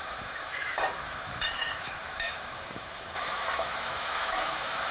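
Ground beef sizzling as it goes into hot oil and softened onion in a stainless steel saucepan. A metal spoon stirs it, clinking and scraping against the pan a handful of times.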